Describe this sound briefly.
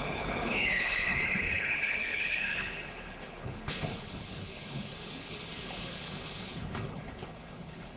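81-740 Rusich metro train pulling into a station.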